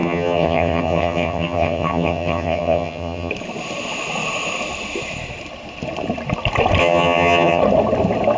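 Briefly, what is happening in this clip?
Scuba diver breathing through a regulator underwater.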